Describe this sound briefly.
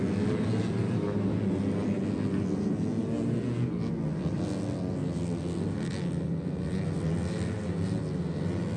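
Several racing motorcycles at high revs on the circuit, their engines rising and falling in pitch as they accelerate, shift and pass by.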